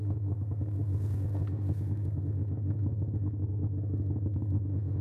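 Snowmobile engine running steadily: a low, even drone that holds without revving.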